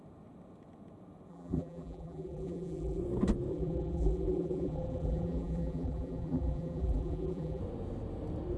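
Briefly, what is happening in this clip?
Car engine and road rumble heard from inside the cabin.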